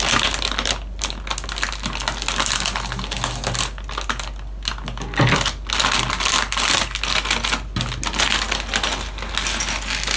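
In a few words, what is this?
plastic bag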